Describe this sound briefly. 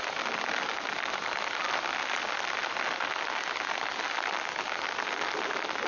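Steady rain falling, a dense hiss of many small drop hits.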